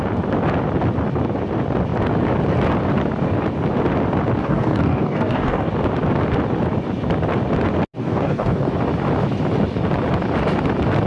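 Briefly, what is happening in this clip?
Wind buffeting the microphone from the open doorway of a moving express passenger train, over the steady running noise of the train on the track.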